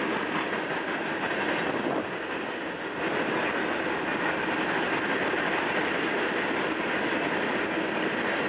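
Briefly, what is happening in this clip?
Freight train of covered hopper cars rolling past a grade crossing: steady noise of steel wheels on the rails.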